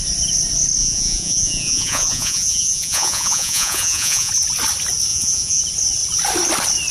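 Shallow muddy water splashing and sloshing in a few separate bursts as a person wades and works his hands in it, over a steady high-pitched insect chorus.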